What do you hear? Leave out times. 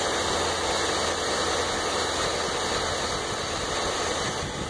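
Ford Crown Victoria P71's 4.6-litre modular V8 at a fast cold idle of about 1,200 rpm, shortly after a cold start in freezing weather.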